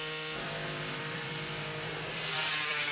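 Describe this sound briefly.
DIY benchtop CNC machine running its first cut in 5 mm foam board.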